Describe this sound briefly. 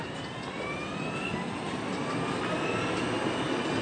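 Alstom Citadis Dualis tram-train pulling away from the platform and accelerating, its whine rising in pitch several times over a rumble of running gear that grows steadily louder.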